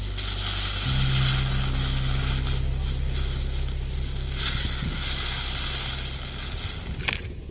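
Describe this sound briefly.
Dry seed heads being crushed and rubbed between the hands over a paper sheet, a crackling, rustling sound in two longer spells.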